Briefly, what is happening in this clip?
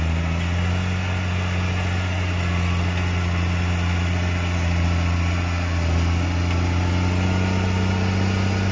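JCB Fastrac 3230 tractor engine running under load as it pulls a rear-mounted rotary tiller through the soil.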